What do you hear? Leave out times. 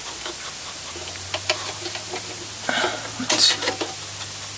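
Scattered light clicks and knocks of a PCI Express card and its metal bracket being handled and fitted into the expansion slots of a Mac Pro's metal case.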